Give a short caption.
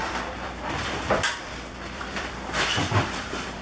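Full plastic trash bags rustling and bumping as they are carried out of the house and dropped into an outdoor garbage can.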